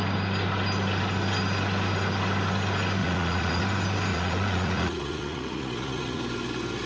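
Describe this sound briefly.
Truck-mounted borewell drilling rig running: a steady loud engine and compressor hum under a hiss of compressed air blowing rock cuttings and water out of the bore.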